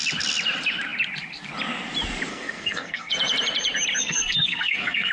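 Birds singing and chirping, with a quick run of high, repeated notes about three and a half seconds in. A soft knock or two underneath.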